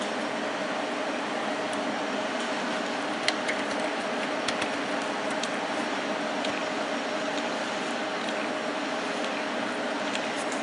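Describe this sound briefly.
A steady hum holding a constant tone runs throughout.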